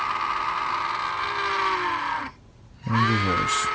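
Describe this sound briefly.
Tiny electric drive motors in a model tug's azipods whining under a 10-amp speed controller, heard as a clean motor sound.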